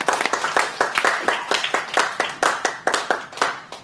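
Audience applause, many hands clapping, fading out near the end.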